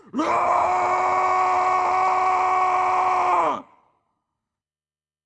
Kingly Yell - WITH reverb
Warrior aggressively yelling with added reverb.
Taken from my Viking audio drama: Where the Thunder Strikes
Check that story out here:
Never stop pluggin', am I right? haha.
I hope you this will be useful for you. Cheers~